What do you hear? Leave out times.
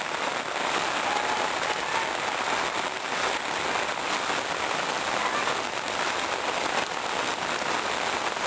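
Heavy monsoon rain pouring down and splashing on a wet street and foliage, a steady dense hiss.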